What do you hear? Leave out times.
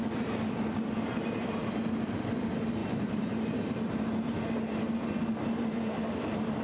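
Double-stack intermodal freight train's loaded well cars rolling past: steady rumble and clatter of steel wheels on rail, with a steady hum under it.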